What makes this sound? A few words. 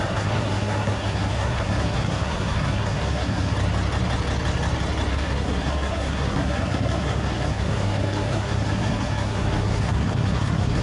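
truck engine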